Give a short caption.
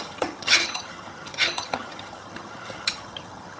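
Cordless drill-driver running in a series of brief bursts, driving home the screws that fix a steering wheel to its hub adapter.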